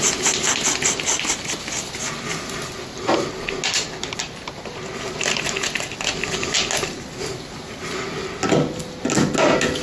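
Small metal parts clicking and knocking as a steel PCP regulator tube and its quick-release fill coupling are handled and fitted together. A quick run of light clicks comes first, then scattered single clicks, with the loudest knocks near the end.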